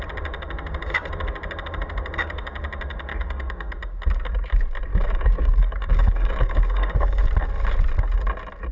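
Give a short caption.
Giant Trance mountain bike being wheeled along by hand, heard through a camera clamped to its rear stay: a rumble and knocks carried through the frame, with the rear hub's freewheel clicking rapidly as the wheel rolls without pedalling.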